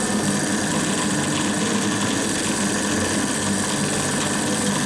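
Food processor motor running steadily, its blade mixing pastry dough of flour, fat and water until it comes together in a ball.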